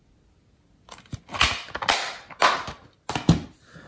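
Plastic Blu-ray case being snapped shut and put down: a run of about five sharp plastic clicks and knocks starting about one and a half seconds in, with handling rustle between them.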